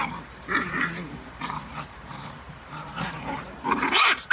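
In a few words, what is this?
puppy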